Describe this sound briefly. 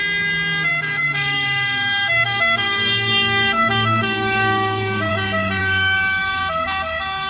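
Iveco Magirus Turbotech fire engine on an emergency run, its siren sounding steady tones that step between pitches. The truck passes close by and drives away, and its diesel engine note drops in pitch as it goes.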